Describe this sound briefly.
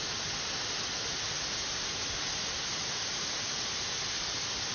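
Waterfall and rushing river water.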